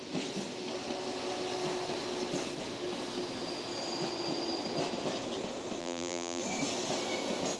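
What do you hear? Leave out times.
Electric train of KuMoYa 145 units and a 115-series set passing through a station: steady wheel-on-rail noise with a held tone, high wheel squeal coming and going, and a few rail-joint clacks.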